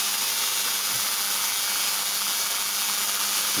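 Steady rapid buzzing crackle of spark plugs firing from MSD capacitor-discharge ignition units, each trigger from the spinning magnet rotor's reed switches sending a burst of several sparks, with a faint low hum.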